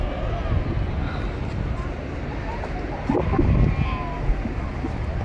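Wind rumbling on a phone's microphone, with faint distant voices drifting over it and a brief louder sound about three seconds in.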